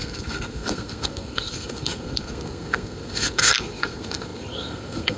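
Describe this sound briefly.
Hands handling a small wooden wallet: scattered light clicks and taps as euro coins are set into its compartment and cards and notes are slipped in.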